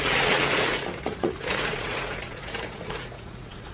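Clear plastic packaging rustling and crinkling as a new quad roller skate is handled, with two light clicks about one and a half seconds in.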